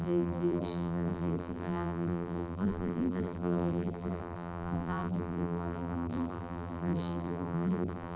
a viewpoint (33 meters in height) on one of the two St. Apostle Matthew church tower